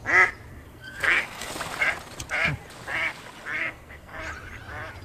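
A female mallard quacking repeatedly: about eight quacks in a row, each fainter than the last. A brief splash of water comes about a second in, as another duck chases her off.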